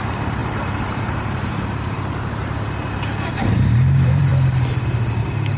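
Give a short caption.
Steady street background noise.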